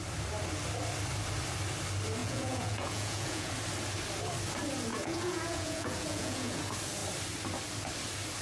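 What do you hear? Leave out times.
Small bitter gourd (mithi pavakkai) and onion sizzling in a kadai while being stirred with a wooden spatula, which scrapes and knocks against the pan now and then.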